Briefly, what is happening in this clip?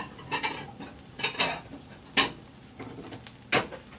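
Metal spatula scraping and knocking against a wok while turning frying scallion omelette, with faint sizzling.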